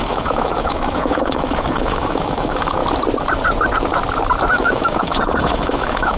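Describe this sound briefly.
Bat chittering: rapid trains of high, sharp squeaks and clicks in bursts, with short pauses between them.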